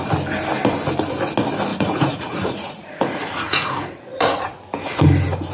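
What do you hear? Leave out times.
A hand stirring and beating thick dhokla batter of gram flour and semolina in a stainless steel bowl. It makes a continuous wet stirring noise with irregular clicks and knocks against the bowl.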